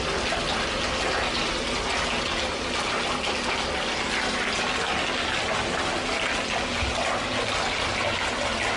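Bath tap running, a steady stream of water pouring into a filling bathtub.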